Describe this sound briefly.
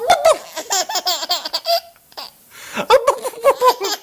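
Baby laughing in two bouts of quick, repeated laugh pulses, with a short pause between them.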